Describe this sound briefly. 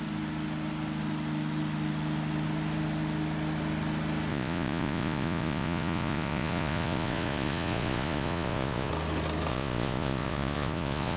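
McConnel Robocut tracked embankment flail mower running at a steady drone as it flails rough grass and scrub.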